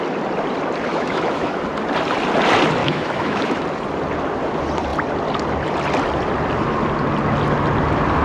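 Shallow freestone stream running over cobbles, a steady rushing of water, with a brief louder swell about two and a half seconds in.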